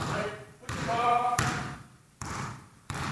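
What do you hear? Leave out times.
Players shouting across a gym.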